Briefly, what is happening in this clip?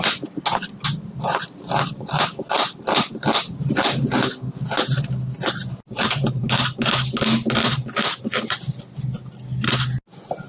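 Chef's knife slicing a red onion on a wooden cutting board.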